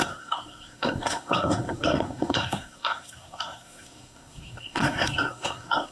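Hand pruning shears snipping grapevine tendrils: faint sharp clicks, with a run of small crackly snips between about one and three seconds in and the loudest snip about five seconds in.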